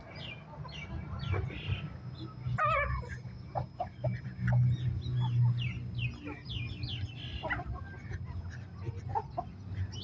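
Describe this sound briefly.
Chickens clucking.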